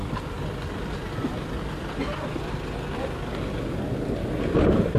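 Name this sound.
van door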